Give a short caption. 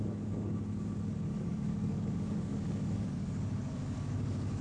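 Passenger ferry's engine droning steadily while underway, a low even hum, with the wash of the churning wake alongside.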